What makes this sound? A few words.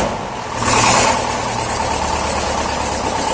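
tractor engine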